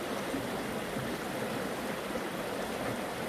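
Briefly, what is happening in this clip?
A mountain valley stream running steadily.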